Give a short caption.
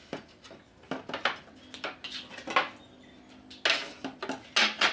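Wooden boards being set down and slid into place across a bed frame's slats: an irregular string of wood-on-wood knocks and clatters with short scraping slides.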